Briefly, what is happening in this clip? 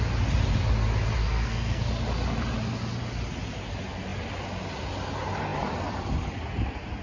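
Street traffic.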